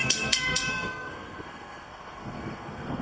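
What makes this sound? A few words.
crossing bell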